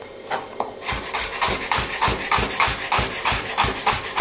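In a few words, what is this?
knife chopping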